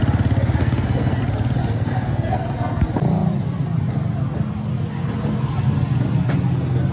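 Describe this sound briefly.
Street traffic: motorcycle and auto-rickshaw engines passing close, swelling and fading.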